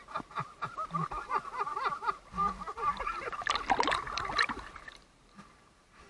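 Water sloshing, gurgling and splashing against an action camera held at the water surface as it dips in and out, with the loudest splashing about four seconds in; it falls much quieter after about five seconds.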